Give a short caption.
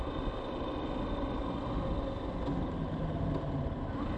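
Motorcycle engine running while the bike is ridden through city traffic: a steady mix of engine, road and traffic noise.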